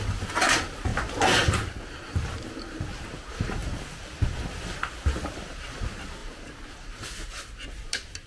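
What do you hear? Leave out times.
Footsteps over rubble and scattered debris on a floor.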